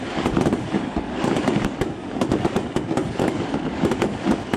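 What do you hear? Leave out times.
A fireworks display going off nonstop: rapid, overlapping bangs and crackling with no break.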